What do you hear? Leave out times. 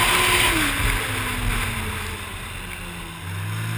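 Arctic Cat T660 four-stroke snowmobile engine running at a steady cruise.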